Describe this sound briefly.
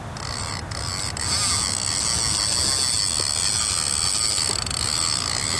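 Fishing reel being cranked to take up line, its gears whirring steadily with a fine ratcheting texture for most of the time.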